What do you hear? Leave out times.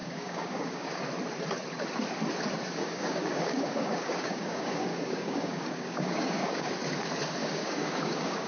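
Sea surf washing steadily.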